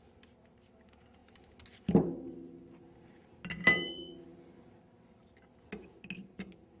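Steel wrenches clinking against the steel bleed down valve as they are set onto it for tightening. A heavy clank with a short ring comes about two seconds in, a sharper, higher ringing clink about a second and a half later, then a few light taps.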